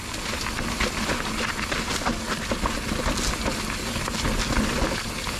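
Mountain bike rolling fast down a damp dirt singletrack: knobby tyres on the wet soil with a low rumble, and many quick clicks, knocks and rattles from the bike jolting over bumps and roots.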